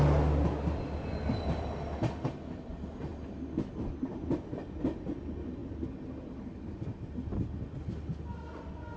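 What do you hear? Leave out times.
Rajdhani Express passenger train running at speed.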